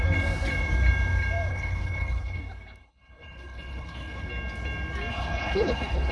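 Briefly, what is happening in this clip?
A Caltrain train runs with a low rumble while a bell rings in quick, even strokes, typical of a level-crossing warning bell.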